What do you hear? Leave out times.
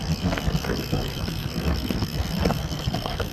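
Fly reel's ratchet clicking rapidly and unevenly as a hooked salmon takes line or is played, over a steady rush of noise.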